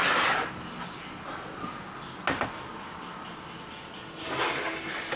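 Handling noise around the chainsaw: a brushing rustle, one sharp knock about two seconds in, and more rustling near the end. The engine is not running.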